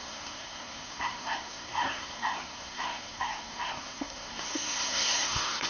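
Pomeranian puppy whimpering: a faint run of about eight short, high whines, each falling in pitch, over about three seconds. Near the end come a rustle and a couple of sharp clicks, the loudest sounds.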